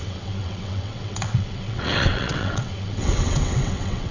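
A few faint, spaced-out computer mouse clicks over a steady low hum, with a soft rushing noise about two seconds in.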